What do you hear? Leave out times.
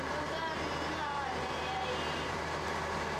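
Several girls singing together in unison, unaccompanied, over a steady low hum.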